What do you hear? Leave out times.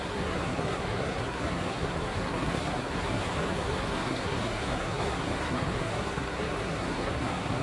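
Steady wind rush over an RC airplane in flight, mixed with the whine of its electric motor and propeller. The motor's pitch drifts a little as it flies.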